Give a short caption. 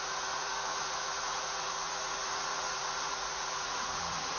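Steady whirring hum from the SHARK RS1000 Pro CNC router table.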